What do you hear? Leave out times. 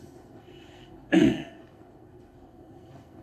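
Bible pages being turned, with soft rustles and a few crisp page flicks.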